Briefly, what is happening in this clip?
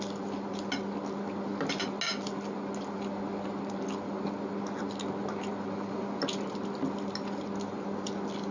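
Eating sounds: a fork clinking and scraping on a glass plate of chowmein.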